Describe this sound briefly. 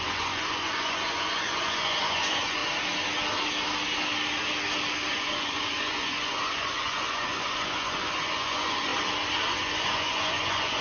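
Handheld electric hot air gun blowing steadily to heat-shrink plastic shrink wrap over a framed print: a continuous rush of air over a steady motor hum.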